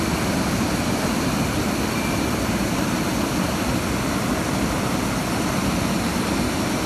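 Steady rush of river water spilling over a small weir and running through white-water rapids, an even noise that breaks off for an instant just after the start.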